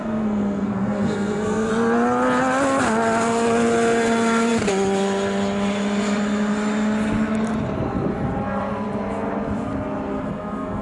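Single-seater racing car's engine accelerating hard, its pitch climbing and dropping sharply at two upshifts about three and four and a half seconds in, then holding and slowly fading as the car draws away.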